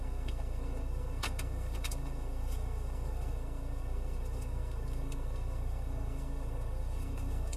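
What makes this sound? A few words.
car engine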